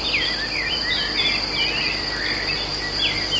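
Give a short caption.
Field ambience of small birds chirping in quick short notes over a thin steady high whine.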